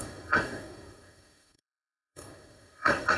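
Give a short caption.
Close-miked crunching of crispy krupuk crackers being chewed.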